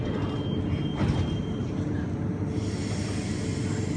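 Queensland Rail EMU electric train standing at the platform with its equipment humming steadily, while a thin, steady high warning tone sounds until about two seconds in. About a second in the doors shut with a knock, and near three seconds a hiss of air starts as the train readies to depart.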